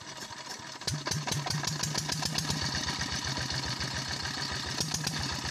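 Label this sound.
diesel engine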